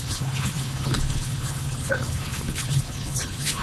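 People eating noodles: faint chewing, slurping and the small clicks of forks and cups, over a steady low hum.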